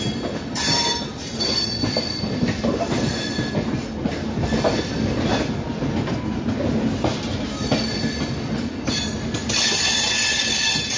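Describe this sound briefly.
Running noise of an Indian Railways passenger train with LHB coaches heard from alongside the coach at speed: wheels rumbling and clattering on the rails.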